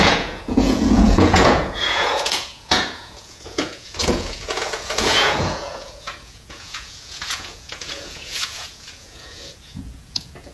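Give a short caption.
Handling noise from a plastic-wrapped metal Liebherr 970 scale model excavator being lifted out of a foam-lined wooden crate and set down on wood: repeated knocks and clunks.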